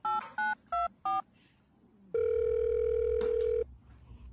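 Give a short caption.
Telephone keypad tones: a quick run of about seven short two-note beeps.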